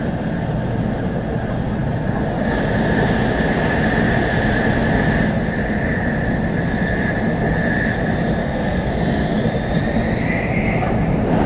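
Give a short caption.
Running noise heard inside an N700S Shinkansen car at speed: a steady rumble of the train on the rails with a faint high whine.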